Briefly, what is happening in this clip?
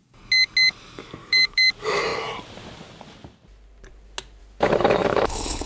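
Alarm clock beeping.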